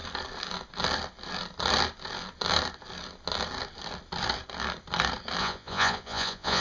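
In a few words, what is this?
scratching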